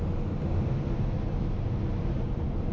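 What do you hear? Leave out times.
Combine harvester running steadily while shelling corn.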